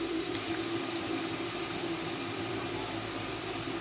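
Steady low hum and hiss of kitchen background noise, with one faint click about half a second in.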